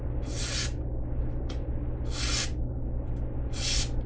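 MKM Flame Light folding knife's blade slicing through a paper banknote in three short strokes about a second and a half apart, over a steady low hum.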